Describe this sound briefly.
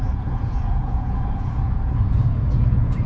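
Steady low rumble of a moving SBB passenger train, heard from inside the carriage: wheels running on the rails, with a faint whine and a few light clicks over it.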